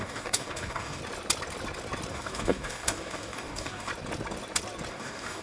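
Vintage single-cylinder stationary engine running slowly while driving a small water pump, with a sharp exhaust bang about once a second at uneven intervals over a steady low mechanical clatter.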